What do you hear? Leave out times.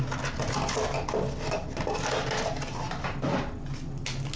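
Hands opening a box of hockey card packs: cardboard and pack wrappers tearing and crinkling, with scattered clicks and rustles of handling.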